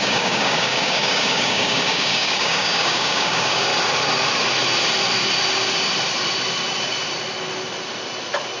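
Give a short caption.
A Boeing 747-400F's four jet engines running at taxi power.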